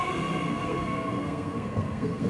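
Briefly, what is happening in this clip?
Two coupled DB Class 442 (Bombardier Talent 2) electric multiple units passing close, with a whine from the electric drive that rises in pitch as the train picks up speed, over the rumble of wheels on rail.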